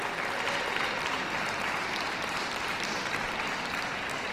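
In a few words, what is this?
applause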